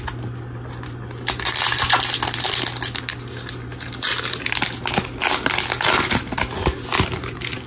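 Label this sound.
booster pack wrapper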